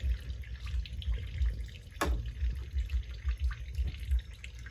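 Liquid dripping and trickling from a wooden cassava press as the grated cassava is squeezed, with an irregular low rumble under it and one sharp click about two seconds in.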